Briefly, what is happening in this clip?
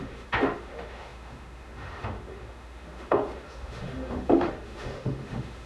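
Wooden parts of a reproduction folding field bed knocking and clattering as the tester rails are fitted onto the bedposts.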